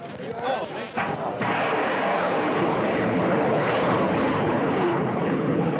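Ship-launched Tomahawk cruise missile lifting off: the rocket booster's loud rushing noise sets in suddenly about one and a half seconds in and holds steady as the missile climbs.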